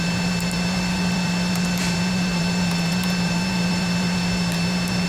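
Steady low machine hum with a few faint high steady whines above it, and a handful of soft clicks from keys on the controller's keyboard.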